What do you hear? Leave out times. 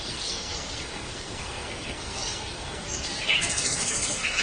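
Birds chirping: scattered short chirps and whistled calls over a steady background hiss.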